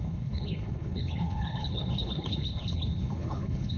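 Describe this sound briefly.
Birds chirping and calling.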